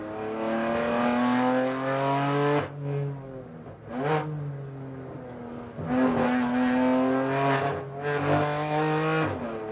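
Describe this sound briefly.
BMW M4 GT4 race car's twin-turbo straight-six heard from inside the cockpit, lapping a track. The revs climb under acceleration and fall away under braking several times, with brief sharp rev spikes as it downshifts.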